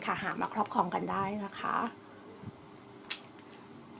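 A woman talking for about two seconds, then a quiet stretch with a single short click a little past three seconds in.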